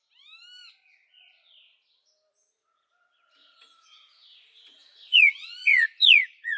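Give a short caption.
Green-winged saltator (trinca-ferro) singing.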